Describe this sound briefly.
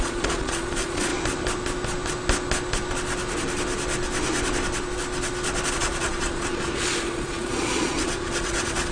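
Coloured pencil scratching lightly on drawing paper in strokes, laying down fur around a drawn dog's eyes, under a faint steady hum.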